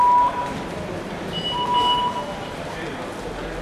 Hoog-Catharijne CS en Leidseveer, Utrecht, Niederlande - rfid ticket beep 2
some steps further same passage as rfid ticket beep...